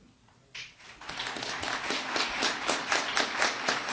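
Audience applauding, the clapping starting about a second in as a dense patter of many hands.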